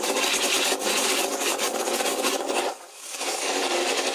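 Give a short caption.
Electric starter cranking the fuel-injected inline-four of a 1998–99 Suzuki GSX-R750 SRAD on its first start attempt after a rebuild.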